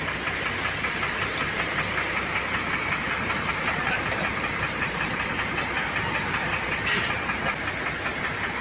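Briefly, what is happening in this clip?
Suction-feed paint spray gun hissing as it sprays, over the fast, even chugging of an air compressor running.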